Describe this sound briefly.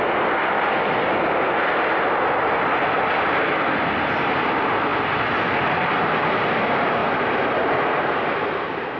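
Boeing 787-8's Rolls-Royce Trent 1000 engines on final approach, a steady moderate whine.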